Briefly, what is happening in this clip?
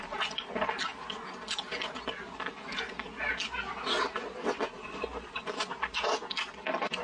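Close-miked chewing of a steamed stuffed bun (baozi), heard as many irregular mouth smacks and clicks.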